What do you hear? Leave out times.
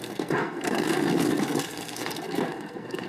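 Refrigerator door ice dispenser on its crushed-ice setting: the crusher grinds steadily while crushed ice clatters into a plastic blender cup, with many sharp clicks from the falling ice.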